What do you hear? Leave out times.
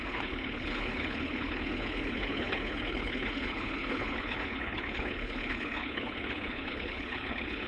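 Car engine running and tyres rolling on a dirt road, heard from inside the cabin as a steady rumble.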